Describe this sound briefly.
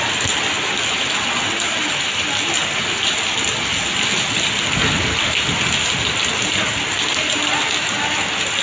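Heavy rain pouring down, a steady hiss with scattered sharp drop hits, mixed with water gushing from a drainpipe into a flooded drain.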